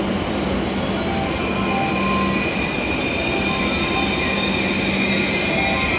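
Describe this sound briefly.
JR East E7 series Shinkansen train rolling slowly along the platform as it brakes to a stop.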